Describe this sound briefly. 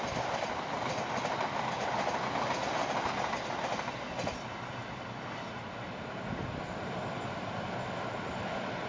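Passenger train passing close by at speed, hauled by a diesel-electric locomotive.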